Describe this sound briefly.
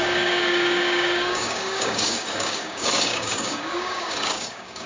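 A few sharp knocks and clicks at a Defiant deadbolt.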